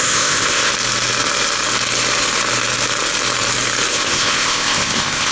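String beans and green beans sautéing with garlic in oil in a frying pan: a steady sizzle with fine crackling.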